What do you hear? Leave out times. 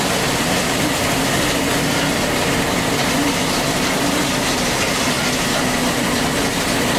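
Concrete deck finisher running: a steady mechanical din from its carriage motor and rotating finishing roller working across fresh concrete.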